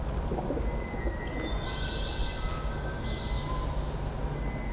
from/behind window, Mladinska, Maribor, Slovenia - tinwhistler and pigeons